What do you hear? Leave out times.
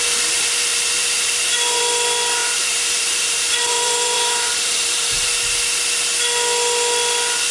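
A metal-forming machine running as its rotating tools work a spinning steel disc. It makes a steady loud hiss.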